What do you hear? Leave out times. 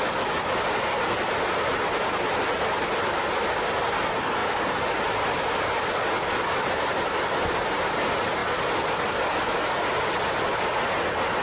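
Sirius hybrid rocket engine firing steadily on a horizontal static test stand.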